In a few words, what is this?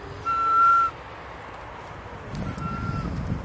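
whistle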